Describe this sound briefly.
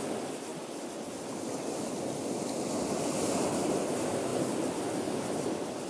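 Ocean surf.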